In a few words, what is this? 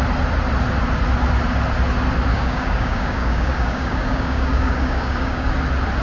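traffic ambience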